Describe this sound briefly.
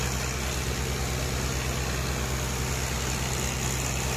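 Ford 3610 tractor's three-cylinder diesel engine running steadily under heavy load, hauling a loaded sugarcane trolley.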